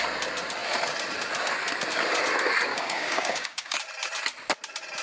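Skateboard wheels rolling on smooth concrete, then a few sharp wooden clacks about two-thirds of the way through as the board is popped into an ollie and lands, after which the rolling carries on more quietly.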